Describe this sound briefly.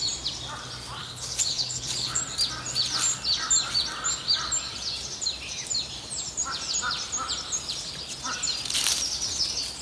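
Forest birds calling and singing: many short high chirps throughout, and several runs of quick repeated calls at a lower pitch.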